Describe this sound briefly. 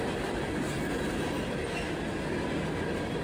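Slow freight train of steel open-top coal cars rolling past close by: a steady rumble of wheels on the rails, with clickety-clack from the rail joints and faint high wheel squeal.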